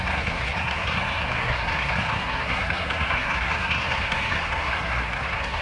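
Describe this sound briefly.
Electroputere LDE 060-DA diesel-electric locomotive's Sulzer engine running under load as it hauls a train of tank wagons past, with the rumble of the train.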